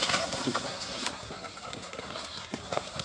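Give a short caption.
Geothermal mud pool boiling: thick mud bubbles bursting in frequent, irregular plops.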